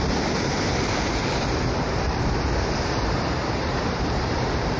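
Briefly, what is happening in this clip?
Ocean waves surging and breaking over a sandstone rock shelf, a continuous wash that swells as bigger sets hit, with wind buffeting the microphone.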